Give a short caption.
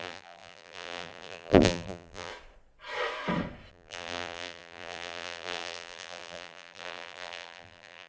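A 185 cm Lencarta parabolic umbrella's fabric rustling and swishing as it is shaken out and opened.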